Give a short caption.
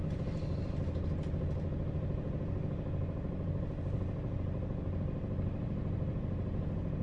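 MAZ-206 city bus driving, heard from on board: steady engine and road rumble with a steady whine and occasional light rattles.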